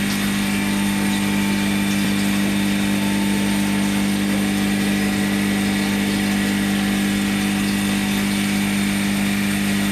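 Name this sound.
aquarium pump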